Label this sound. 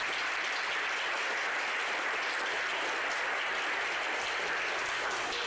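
applause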